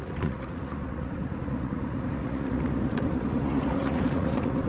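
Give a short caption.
Kayak paddle shifted and knocking lightly against the hull, over a steady outdoor rumble.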